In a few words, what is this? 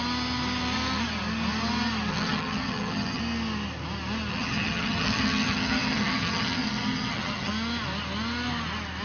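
chainsaw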